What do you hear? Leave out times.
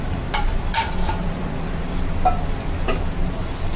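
Oil heating in a metal cooking pot on the stove: sparse, irregular light ticks and clicks, a few with a brief metallic ring, over a steady low hum.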